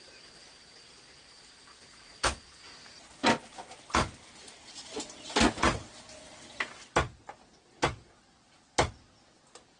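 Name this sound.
knife chopping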